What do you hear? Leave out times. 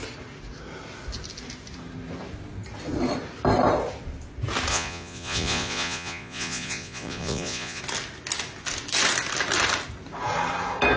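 Kitchen handling sounds: irregular clinks and knocks of dishes and utensils, with the crinkle of a plastic bag of shredded cheese being cut open and handled.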